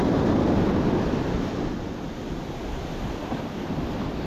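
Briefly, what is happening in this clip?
Surf breaking and washing up the sand around the listener, with wind buffeting the microphone.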